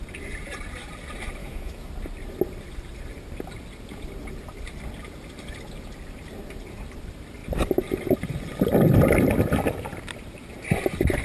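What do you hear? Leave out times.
Muffled pool water picked up underwater by a camera in a waterproof housing: a low steady wash with scattered knocks and bumps.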